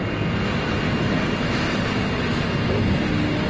New Taipei City, Taiwan - Construction
9 November